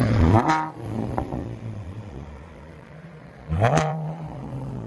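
2014 Chevy Camaro's 3.6-litre V6 through a straight-piped true dual exhaust with an X-pipe and no resonators or mufflers, loud. A held rev drops off sharply just under a second in and settles to idle, then a quick throttle blip near four seconds rises and falls back.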